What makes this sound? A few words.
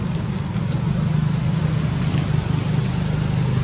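vehicle engine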